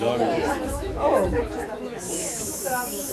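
Low talking voices in a large room, with a steady high hiss lasting about a second and a half in the second half.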